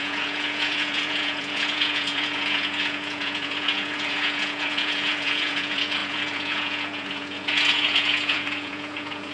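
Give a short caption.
Cashew nuts tumbling and rattling continuously against the wall of a rotating stainless-steel coating pan, as they are coated with chilli, over the steady hum of the machine's drive.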